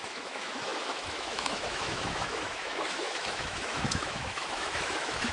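Wind buffeting the microphone over a steady wash of lake water lapping, the low rumble of the wind coming in gusts from about a second in.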